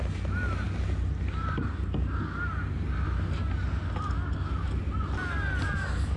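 Birds calling repeatedly, a run of short arching cries, over a steady low rumble, with two sharp clicks about one and a half seconds in.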